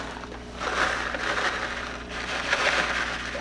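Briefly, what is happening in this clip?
Fish food pellets being shaken out of their container and fed to an aquarium.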